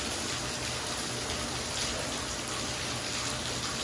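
Rain falling steadily on a wet paved yard, an even hiss with no distinct drops or breaks.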